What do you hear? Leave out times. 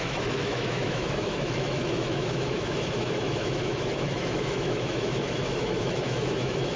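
Steady rush of airflow around the canopy of a Grob Astir glider in flight, heard inside the cockpit as an even, unbroken rumble and hiss.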